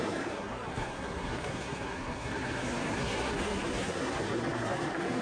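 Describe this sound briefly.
Surf.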